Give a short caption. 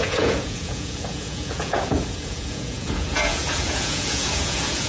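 Knife chopping baby carrots on a plastic cutting board: a series of sharp, irregular knocks.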